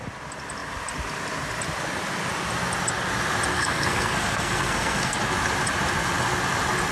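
A 2003 Chevrolet Trailblazer's 4.2-litre inline six-cylinder engine idling with a steady squeak from the water pump pulley, growing louder as the microphone comes up to the engine bay. The squeak is the sign of a worn bearing in the water pump pulley that carries the clutch fan.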